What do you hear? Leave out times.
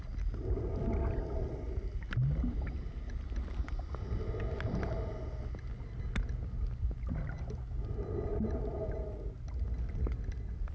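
Steady low rumble of a glass-bottom tour boat's hull.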